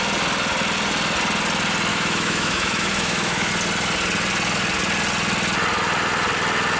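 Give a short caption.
11 hp single-cylinder air-cooled petrol engine running steadily, belt-driving the car wheel of a homemade bandsaw.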